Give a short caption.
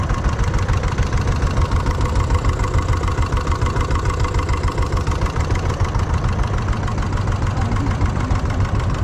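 Old stationary engine running steadily with a fast, even beat.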